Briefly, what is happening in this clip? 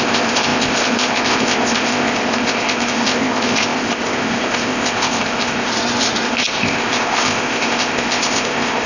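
Standard poodle puppies, about four weeks old, playing on newspaper: scattered faint clicks and rustles.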